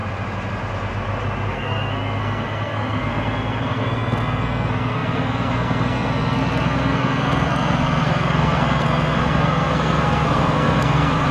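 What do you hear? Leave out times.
Two DB class 218 diesel-hydraulic locomotives double-heading a passenger train, their engines running under power as the train approaches and passes. The sound grows steadily louder, with a whine that rises in pitch throughout.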